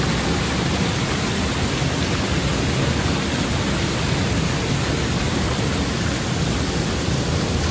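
Steady hiss of water jets spraying and splashing onto a children's splash-pool play structure.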